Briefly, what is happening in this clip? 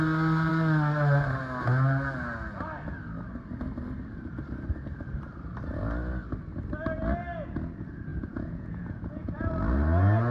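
Trials motorcycle engine revving in several bursts, its pitch rising and falling with each blip of the throttle as the rider works through a rocky section.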